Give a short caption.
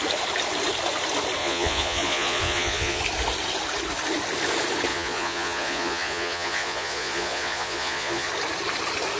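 Fast-flowing river water rushing steadily over choppy rapids.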